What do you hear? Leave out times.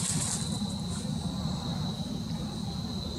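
Steady high-pitched insect trilling over a constant low rumble.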